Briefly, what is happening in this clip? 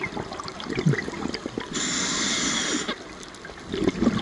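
Scuba regulator breathing heard underwater.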